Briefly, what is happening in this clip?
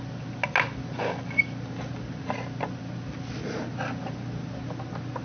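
Lego bricks clicking and knocking as the plastic model is handled, as scattered small clicks.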